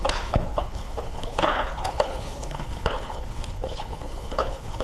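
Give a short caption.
Hand screwdriver turning small number 4 wood screws into plywood, tightening them through a plastic mounting tab. It makes scattered sharp clicks and short scraping grinds, starting and stopping as the screws are snugged down.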